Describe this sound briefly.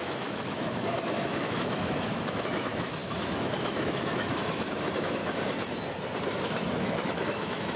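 A CSX double-stack intermodal freight train's container-loaded well cars rolling past. It makes a loud, steady rumble and rattle of steel wheels on rail, with brief high-pitched wheel squeals now and then.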